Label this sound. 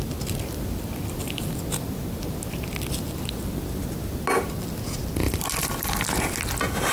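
food mixing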